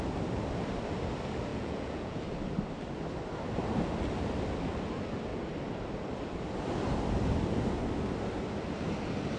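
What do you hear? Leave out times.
Lake Superior waves washing against the rocky shore, mixed with wind buffeting the microphone.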